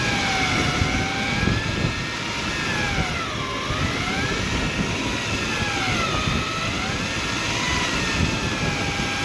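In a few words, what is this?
fishing reel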